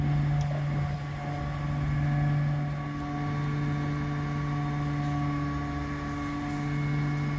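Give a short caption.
A heavy vehicle's engine idling.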